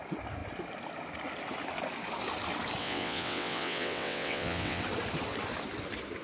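Shallow stream flowing and trickling over rocks, a steady rush of water that swells louder midway and eases off toward the end.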